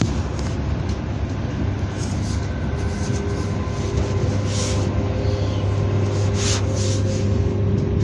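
Train running, heard from inside the passenger carriage: a steady low rumble and hum, with faint steady tones coming in about three seconds in. A phone rubs and rustles against the seat fabric, and two sharp clicks sound right at the start.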